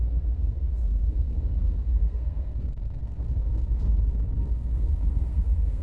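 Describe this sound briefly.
Inside the cab of a moving Class 189 electric locomotive: a steady, heavy low rumble of the run.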